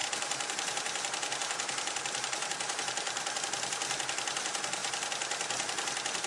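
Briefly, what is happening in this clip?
Richpeace roll-to-roll multi-head embroidery machine running at speed, its needles stitching in a fast, even clatter with a steady hum underneath.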